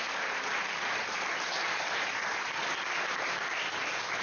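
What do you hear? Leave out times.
Audience applauding in a long, steady, unbroken round of clapping.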